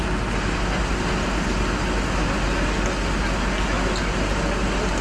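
Steady outdoor street noise: a continuous low rumble with hiss, with no distinct events.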